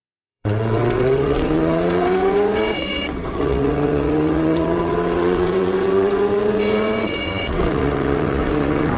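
Mazda rotary engine heard from inside the car, accelerating hard through the gears. It starts suddenly just under a second in, and its note climbs, drops at a gear change about three seconds in, climbs again and drops at a second change about seven and a half seconds in, then holds steady. A short high tone sounds just before each change.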